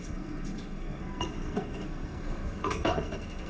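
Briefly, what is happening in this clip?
Wine glasses being handled: light clinks and knocks of glass, with faint liquid sounds of wine in the glass.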